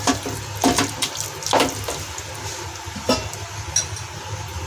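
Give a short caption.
Wooden spatula stirring and mashing thick, wet eggplant bharta in a nonstick kadai: irregular wet scrapes, squelches and light knocks against the pan, over a steady low hum.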